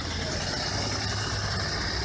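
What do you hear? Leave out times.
An engine running steadily amid general background noise.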